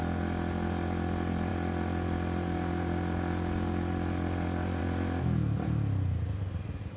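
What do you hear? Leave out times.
Motorcycle engine running at a steady cruising speed.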